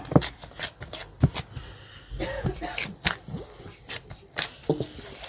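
Gloved hands kneading a stiff glutinous-rice-flour dough in a bowl: irregular quick pats, slaps and taps.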